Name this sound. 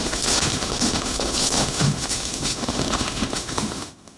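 shrink wrap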